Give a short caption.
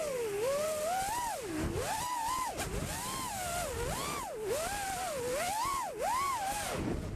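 Electric motors and propellers of an FPV quadcopter whining.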